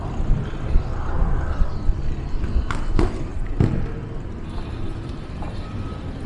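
Wind rumbling on the microphone while cycling, with three sharp knocks about halfway through.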